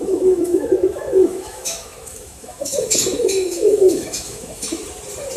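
Male Almond fantail pigeon cooing in low, warbling phrases: a long coo at the start, another about two and a half seconds in, and a short one near the end.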